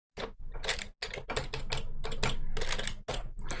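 Quick run of key presses on a computer keyboard, about five clicks a second, starting a third of a second in: keystrokes moving through a file in the Vim editor, over a faint low hum.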